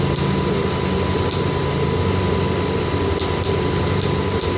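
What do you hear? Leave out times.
Piezo disc driven by an ultrasonic driver, giving a loud, very high-pitched whine that cuts out and comes back again and again as its drive is pulsed off and on, sometimes in quick runs of short blips.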